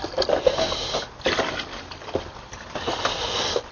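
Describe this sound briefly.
Water poured from a plastic jug into a stock pot of meat and marinade: faint trickling and splashing.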